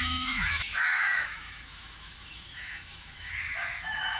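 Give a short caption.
House crows cawing.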